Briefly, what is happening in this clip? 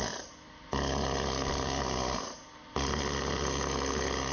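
Pneumatic air hammer with a pointed chisel bit hammering rapidly against rusted steel armour, chipping out the rust that has seized the driver's vision block in its housing. It runs almost continuously.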